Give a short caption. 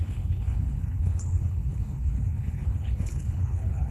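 Outdoor ambience: a steady low rumble, with a few faint clicks.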